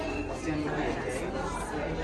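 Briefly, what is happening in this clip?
Indistinct chatter of many overlapping voices from a crowd of aquarium visitors, over a steady low hum.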